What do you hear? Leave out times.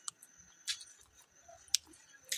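Close-miked eating sounds of a person chewing soft pav bread with bhaji.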